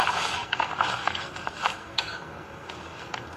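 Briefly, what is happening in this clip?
A fork scraping and clicking on a plate of noodles, with rustling handling noise.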